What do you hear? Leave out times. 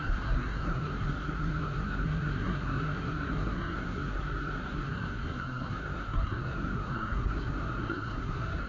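Motorcycle engine running at a steady pace while riding, with no revving, and a low rumble of wind on the microphone.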